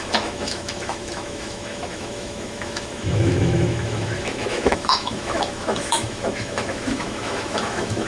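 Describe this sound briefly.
Twelve-day-old Great Dane puppies nursing, with faint scattered suckling clicks and small squeaks.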